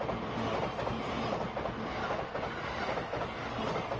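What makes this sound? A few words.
level crossing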